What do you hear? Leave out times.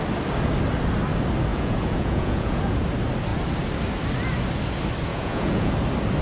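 Steady roar of Niagara's Bridal Veil and American Falls heard close up from the base, a constant rushing of falling water.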